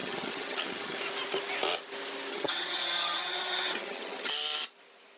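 Workshop sounds of woodworking: a few sharp wooden knocks, then a power tool running in two short bursts that cut off suddenly near the end, over a steady hum.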